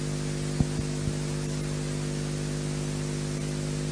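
Steady electrical mains hum from the sound system, with a sharp click just under a second in and two fainter clicks just after.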